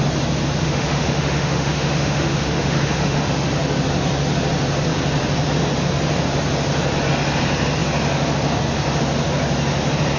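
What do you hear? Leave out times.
Flame-spray powder coating gun running steadily with a rushing flame and a low steady hum underneath.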